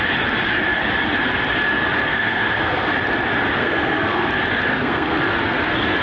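F-35A Lightning II fighter's F135 turbofan engine running at taxi power: steady jet engine noise with a high whine held on one pitch.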